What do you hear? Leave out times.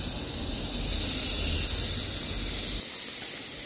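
Beef steak sizzling on a hot cast-iron grill grate over charcoal.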